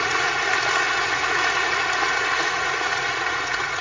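Audience applauding, a steady, faint, even patter of many hands clapping that holds until the speech resumes.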